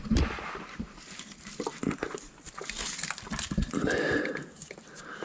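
Close knocks and scrapes of loose slate and debris being handled, strongest at the very start, then scattered small clicks and rustles, with a brief muffled murmur about three and a half seconds in.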